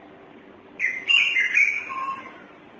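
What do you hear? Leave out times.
A thick-knee (karawan) calling.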